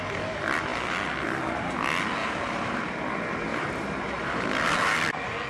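Several motocross dirt bikes' engines revving on the track, their pitch rising and falling as the riders work the throttle over the jumps. A louder surge near the end cuts off suddenly.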